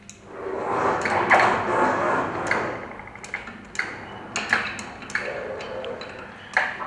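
Overhead chain hoist's chain and hook rattling and clinking against the lifting eye on a centrifugal pump shaft: a spell of dense metallic rattling in the first few seconds, then a string of sharp single clinks.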